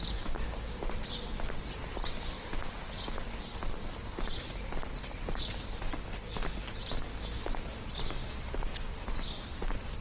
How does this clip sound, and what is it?
Sound effects > Human sounds and actions
Walking concrete pavement - 250607 06h29 Albi All. de la culture
Subject : Walking across All. De la culture from just the crossing of the theatre to the public toilets. Date YMD : 2025 06 07 (Saturday). Early morning. Time = 06h29 Location : Albi 81000 Tarn Occitanie France. Hardware : Tascam FR-AV2, Rode NT5 with WS8 windshield. Had a pouch with the recorder, cables up my sleeve and mic in hand. Weather : Grey sky. Little to no wind, comfy temperature. Processing : Trimmed in Audacity. Other edits like filter, denoise etc… In the sound’s metadata. Notes : An early morning sound exploration trip. I heard a traffic light button a few days earlier and wanted to record it in a calmer environment.
2025, 81000, Albi, City, Early, Early-morning, France, FR-AV2, hand-held, handheld, Mono, morning, NT5, Occitanie, Outdoor, Rode, Saturday, Single-mic-mono, Tarn, Tascam, urbain, Wind-cover, WS8